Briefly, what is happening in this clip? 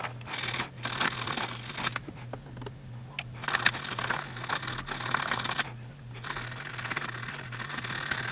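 Irregular scratchy scrubbing as a circuit-board chip's pins are cleaned of oxidation residue with a solvent, in clusters of quick strokes with short pauses. A steady low hum runs underneath.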